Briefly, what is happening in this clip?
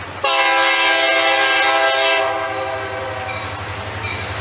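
Nathan Airchime K3LA three-chime horn on a diesel locomotive, sounding the grade-crossing signal: long, long, short, long.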